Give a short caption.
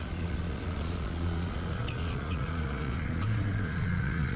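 Egg and chopped vegetables sizzling in a large steel wok while a metal spatula stirs and scrapes with light, scattered clicks. Under the sizzle, and louder than it, a motor engine runs with a low hum that shifts up and down in pitch.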